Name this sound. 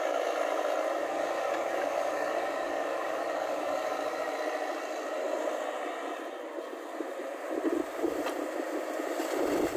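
excavator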